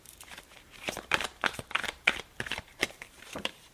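Tarot deck being shuffled and handled: a quick, irregular run of crisp card snaps and slaps, busiest in the middle.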